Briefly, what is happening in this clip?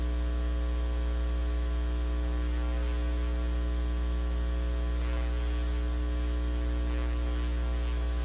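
Steady electrical mains hum with a long stack of overtones, as from an idle sound system.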